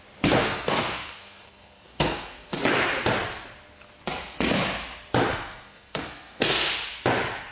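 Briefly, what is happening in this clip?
Punches smacking into hand-held focus mitts.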